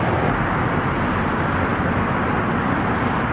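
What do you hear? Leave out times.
Steady rushing outdoor background noise with no distinct events.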